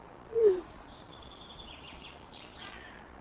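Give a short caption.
Two short text-message tones from a phone.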